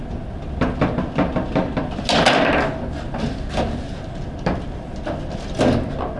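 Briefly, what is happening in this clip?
Foosball table in play: irregular sharp knocks and clacks of the ball struck by the plastic player figures and of the rods being worked.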